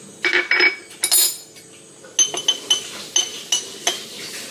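A metal spoon clinking against a drinking glass while stirring liquid, a quick run of short ringing clinks through the middle. A few knocks of glassware being handled come first.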